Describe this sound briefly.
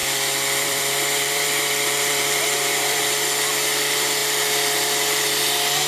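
Portable fire pump's engine running at a steady high speed, a constant engine note under a strong hiss.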